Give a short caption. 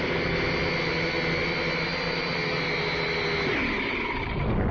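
Small cheap quadcopter drone's electric motors and propellers running, heard from on board the drone: a loud steady high whine over a dense rushing noise.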